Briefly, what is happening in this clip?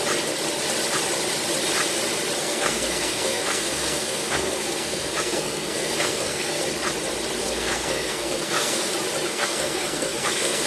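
Chicken adobo sizzling steadily in a hot pan, with frequent small crackles and the scrape of a long spatula stirring it.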